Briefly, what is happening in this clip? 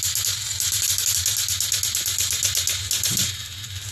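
Battery-powered Thomas & Friends toy engines straining against each other on plastic track, their motors and gearing clicking rapidly as the wheels slip.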